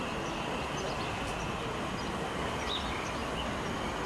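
Steady outdoor background noise, a low rumble and hiss, with a few faint high bird chirps, one about three seconds in.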